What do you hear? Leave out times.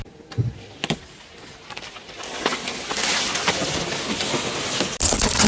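A car tyre crushing objects on asphalt: a series of separate cracks, crunches and sharp snaps as brittle plastic breaks under the wheel, some of them over a low rumble.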